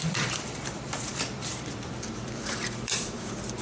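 Playing cards being handled and dealt on a tabletop: a sharp card snap about a third of a second in and another about three seconds in, with lighter ticks and slides of cards between.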